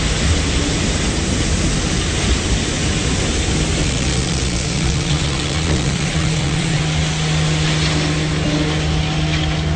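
Coal pouring from a rail loadout chute into an open hopper car: a steady rushing noise, with a low machine hum joining about three and a half seconds in and dropping away near the end.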